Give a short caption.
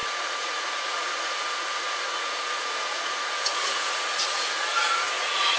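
Oxy-fuel gas welding torch hissing steadily as it welds steel.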